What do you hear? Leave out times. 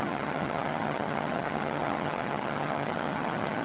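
Fast-flowing river water, a loud and steady rush with no breaks or changes.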